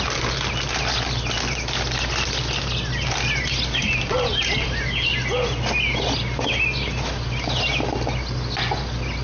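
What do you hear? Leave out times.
Chunks of potato, carrot and celery being dropped and tipped into a stainless-steel Instant Pot inner pot, clattering against the metal, with the clink of a bowl and utensils set down on the counter.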